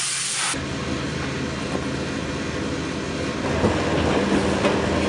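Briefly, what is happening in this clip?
Metalworking noise on a large steel pipe mast in three cut-together stretches. First comes a dense rattling buzz.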